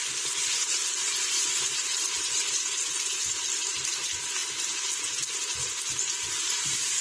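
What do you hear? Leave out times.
Onions, garlic and tomatoes sizzling in hot oil in an electric pressure cooker's pot as they are sautéed, stirred with a spoon, with a few soft knocks of the spoon against the pot.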